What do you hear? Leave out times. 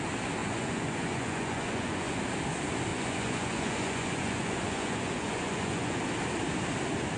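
Steady rushing noise of the Jhelum River in flood, its fast muddy water running high through a steep valley.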